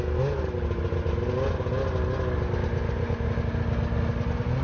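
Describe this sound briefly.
Ski-Doo snowmobile engine running, coming in suddenly.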